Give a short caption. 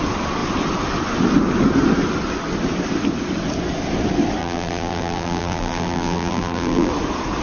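Howling wind over a steady rushing hiss.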